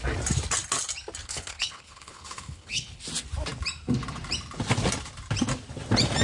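Rustling of plastic rubbish bags with irregular clicks and knocks from a handheld grabber tool working inside a metal dumpster. Short high squeaks and chirps recur throughout.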